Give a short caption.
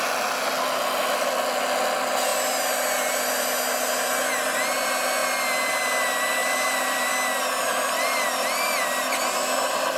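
Electric saw head on an RC Liebherr 956 model excavator cutting through a log: its motor whines, the pitch sagging and wavering under load over a steady rushing noise.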